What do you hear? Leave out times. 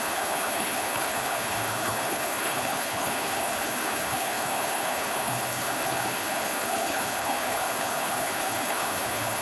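Ruwac WS2220 portable industrial vacuum running steadily with its hose at a lathe's cutting tool, drawing away nylon chips, together with the metal lathe spinning the nylon workpiece. A steady rushing noise with a steady whine through it, unchanging in level.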